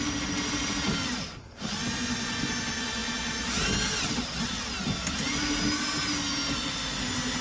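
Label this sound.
drill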